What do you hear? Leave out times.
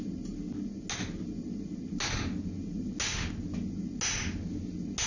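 Hand hammer striking red-hot steel on an anvil, forging out a blade blank cut from an old railway locomotive bearing.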